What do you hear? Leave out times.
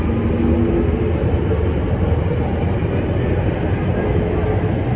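Kinki Sharyo–Kawasaki electric train running at speed, heard from inside the car as a steady rumble of wheels and running gear.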